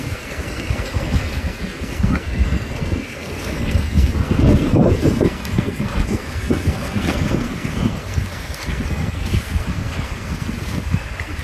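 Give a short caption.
Wind buffeting the microphone in gusts, with sea water washing in the background.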